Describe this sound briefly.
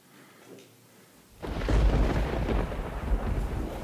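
Sharp clacks and lighter knocks of stage-combat practice sticks striking.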